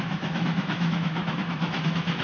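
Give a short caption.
Steam locomotive 64 518 with its train approaching on the line, growing steadily louder, with a steady low hum throughout.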